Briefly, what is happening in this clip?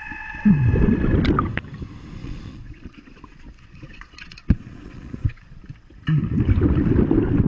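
Scuba diver breathing through an open-circuit regulator underwater.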